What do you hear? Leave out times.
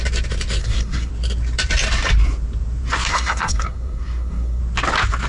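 Hard plastic RC car parts and small metal screws being handled and fitted by hand, with a hex driver turning screws into the chassis.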